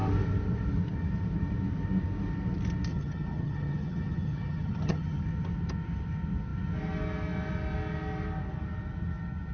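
Freight train of covered hopper cars rolling past a grade crossing, a steady low rumble heard from inside a car. There are a few sharp clicks, and about seven seconds in a chord of steady, horn-like tones sounds for about two seconds.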